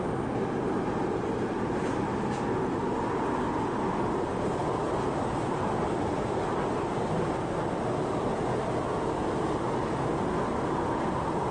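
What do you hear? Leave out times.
Steady running noise heard inside an MTR IKK-train (SP1900 electric multiple unit) car travelling through a tunnel.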